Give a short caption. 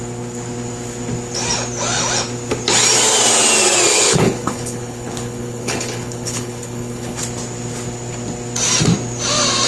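Cordless drill/driver driving screws through pilot holes into a wooden plate.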